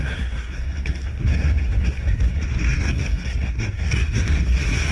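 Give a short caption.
Strong wind buffeting the microphone.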